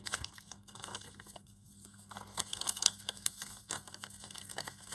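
Clear plastic sheet crinkling and rustling as it is handled, with paper collage pieces shuffled across a cutting mat. The crackling is irregular and grows busier and louder about two seconds in.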